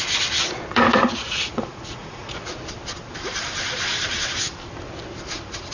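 Small foam sponge rubbed in short strokes over paper cardstock: a soft, scratchy rustle that comes and goes in several stretches. About half a second in there is one brief, louder pitched sound.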